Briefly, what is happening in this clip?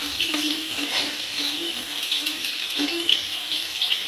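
Chopped onions sizzling in hot oil in a steel kadhai, stirred with a metal spoon that scrapes the pan.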